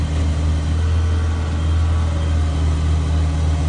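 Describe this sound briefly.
Diesel engine of a Genie S-40 telescopic boom lift running steadily as the machine drives.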